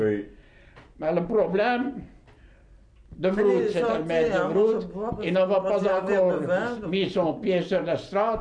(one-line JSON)
{"title": "Court-St.-Étienne, Belgique - Old man memories", "date": "2011-11-11 17:30:00", "description": "An old man testimony : Jozef Donckers. He worked on a local paper mill.", "latitude": "50.62", "longitude": "4.55", "altitude": "84", "timezone": "Europe/Brussels"}